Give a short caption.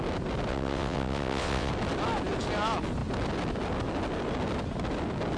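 Wind buffeting the camera microphone in a steady rumble, with faint distant voices of players calling.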